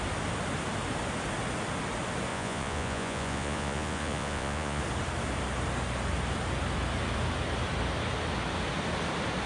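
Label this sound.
river rapids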